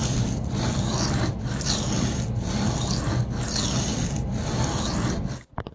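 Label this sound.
sharpening stone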